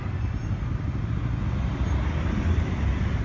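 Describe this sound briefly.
Busy road traffic.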